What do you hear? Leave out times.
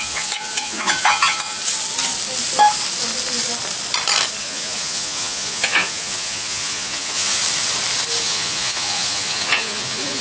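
Rapid clicking and scraping of a utensil against a small steel bowl as okonomiyaki batter and cabbage are mixed.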